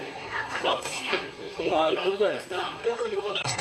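Overlapping voices of adults and children chattering. Near the end a sudden cut to the loud, dense rattle of a roller coaster car running along its track.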